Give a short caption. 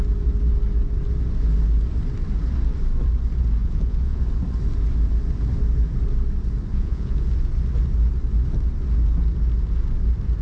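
A car driving, heard from inside the cabin: a steady low rumble of engine and road noise. Two brief knocks come in the latter half.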